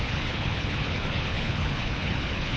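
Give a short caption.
Steady rushing noise outdoors with a flickering low rumble underneath, even throughout with no distinct events.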